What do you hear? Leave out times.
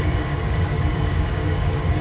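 Hot water heater running: a steady low rumble with a constant hum over it.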